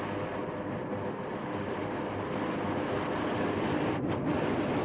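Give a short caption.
Steady rumbling, hissing noise of glass-working factory machinery, with a faint steady hum, slowly growing louder.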